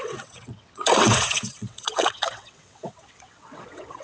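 Water splashing at the side of a small wooden boat as a hand line is hauled in: one loud splash about a second in, then a few shorter slaps about a second later.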